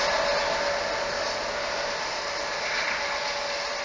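GE diesel-electric freight locomotive running away along the track, its engine noise and a steady hum fading as it recedes into the distance.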